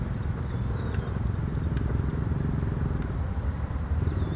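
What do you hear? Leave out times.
White lions growling during mating.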